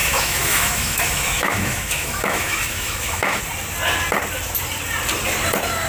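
Chopping food with a knife: about five sharp strikes spaced roughly a second apart, with a few fainter taps between them.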